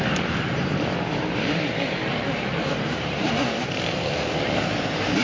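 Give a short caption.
Racing ATV engines running hard under load on a dirt climb, their pitch wavering up and down as the riders work the throttle.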